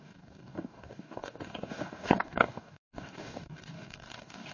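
Plastic packaging crinkling and rustling as a boxed figure is unpacked from its cardboard box, with a few sharper crackles about two seconds in. The sound drops out briefly about three seconds in.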